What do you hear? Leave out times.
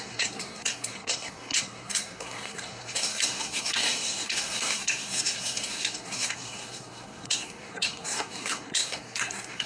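Close-miked mouth sounds of someone eating fried chicken: wet chewing and lip smacks, heard as a quick string of short sharp clicks.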